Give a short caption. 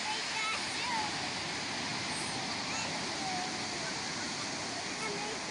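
Ocean surf breaking on a sandy beach: a continuous rushing wash of waves that grows slightly louder over the stretch.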